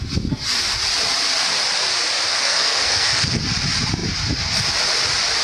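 Strong gusty wind: a steady rushing hiss of wind through tree leaves, with low wind buffeting on the microphone at the start and again around the middle.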